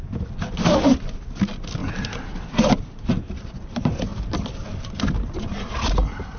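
Cardboard box being opened by gloved hands, its flaps pulled and folded back in a series of irregular scrapes and rustles, the loudest about a second in and again around two and a half seconds in, over a steady low rumble.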